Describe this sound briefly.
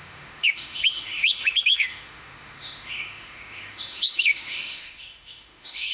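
Red-whiskered bulbul singing.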